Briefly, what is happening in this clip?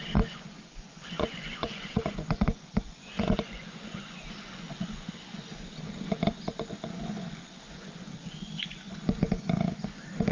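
Scattered light clicks and knocks from a fishing rod and spinning reel being handled in a small boat.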